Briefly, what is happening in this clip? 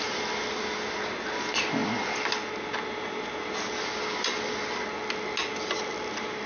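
Irregular small clicks and taps of a hand screwdriver driving small screws into the plastic case of an Akai MPK Mini MIDI keyboard, bunched into quick runs at times, over a steady hum.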